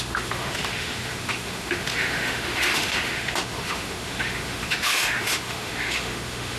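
Close-up chewing of a Gordita Crunch, a crunchy taco shell wrapped in soft flatbread, the shell cracking in irregular crackles between softer mouth sounds; the loudest crunches come about four and a half seconds in.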